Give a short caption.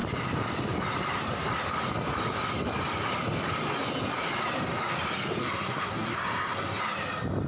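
Diesel-hauled passenger train passing close at speed.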